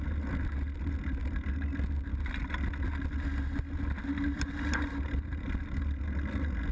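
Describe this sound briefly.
Mountain bike rolling over leaf-covered dirt singletrack, heard through a handlebar-mounted camera: a steady low rumble of wind buffeting the microphone and tyres on the trail, with a few sharp knocks and rattles from the bike over bumps.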